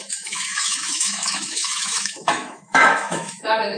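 Water poured in a stream into a metal pressure cooker over pieces of shark, splashing against the pot; the pouring stops about two and a half seconds in.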